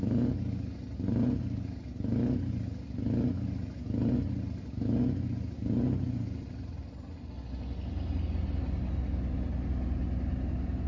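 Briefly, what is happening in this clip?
Scania R520's V8 diesel through an open exhaust pipe, running steadily.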